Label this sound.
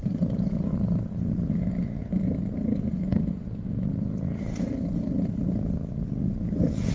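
cat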